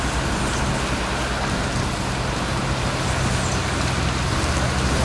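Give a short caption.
Engine of the little tourist train running steadily.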